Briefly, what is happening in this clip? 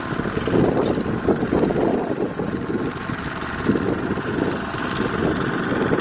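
Kubota ZT155 single-cylinder diesel engine on a two-wheel power tiller running steadily under load as it hauls a trailer of rice sacks through mud.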